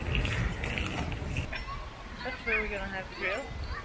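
Outdoor street noise with footsteps on pavement, then a person's voice in the second half, rising and falling in pitch.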